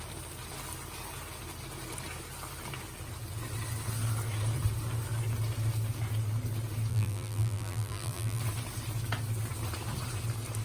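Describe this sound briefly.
Chicken tikka karahi masala sizzling as it is fried down (bhuna) in an aluminium karahi while a wooden spoon stirs it, with a few sharp knocks of the spoon against the pan.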